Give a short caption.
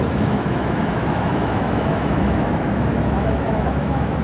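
Steady low rumble of engines and street traffic, with voices in the background.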